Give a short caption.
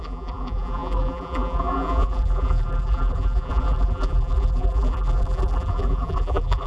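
Riding noise from an electric mountain bike picked up by a handlebar camera: a heavy wind rumble on the microphone, knobby plus-size tyres rolling over concrete and grass, and the frame and cables rattling and clicking.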